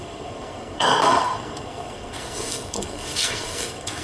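A sharp clank on a stainless steel stockpot about half a second in, then a plastic spoon stirring dry lentils into the water and vegetables with a few irregular scraping strokes against the pot.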